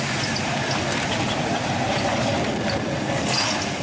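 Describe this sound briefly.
Classic car engines running with a steady, loud exhaust rumble as the cars are driven slowly past at low speed.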